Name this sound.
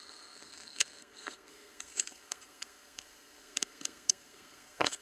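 insect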